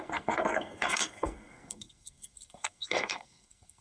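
Plastic screw cap being unscrewed from a glass ink bottle: a quick run of sharp rasping clicks over the first second and a half, then a few scattered ticks and a short scraping sound about three seconds in.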